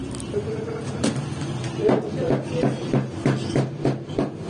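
Flatbread dough being slapped between a baker's palms: a quick regular run of sharp slaps, about three a second, starting about two seconds in, with a steady low hum underneath.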